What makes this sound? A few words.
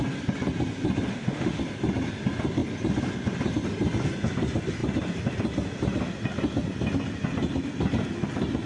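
freight train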